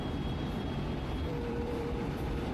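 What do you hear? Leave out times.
Steady rumble of distant city traffic heard from a high-rise balcony.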